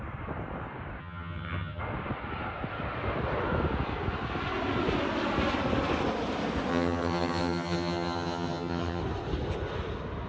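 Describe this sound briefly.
Jet noise from an Airbus A320 airliner's twin turbofan engines as it passes low overhead on landing approach, gear down.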